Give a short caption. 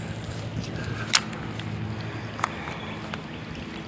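A steady low engine drone runs throughout.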